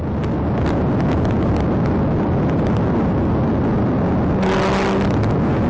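A police cruiser at high speed, heard from its dashcam: a steady, loud rumble of engine, tyres and wind. Near four and a half seconds in, a brief steady tone comes in with a burst of brighter hiss.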